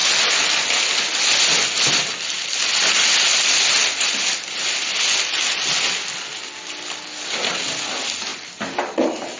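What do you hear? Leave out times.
Cardboard box and plastic wrapping rustling and scraping as a flat-screen television is unpacked, with a few sharp knocks.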